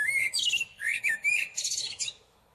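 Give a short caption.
Male Eurasian blackbird singing.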